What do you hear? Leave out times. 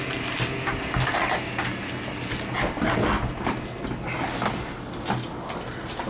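Gloved hands opening a cardboard Chronicles football card box and handling the packs inside: scattered rustles, clicks and knocks.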